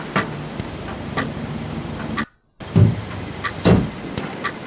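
A clock ticking steadily about once a second. Two dull knocks come about three seconds in and again a second later.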